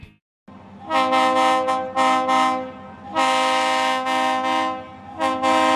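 Train air horn sounding a chord of several notes at once, blown in four blasts over about six seconds.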